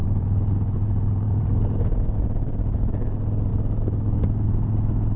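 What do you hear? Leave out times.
Harley-Davidson Sport Glide's Milwaukee-Eight V-twin running steadily at highway cruising speed, with a rush of riding wind.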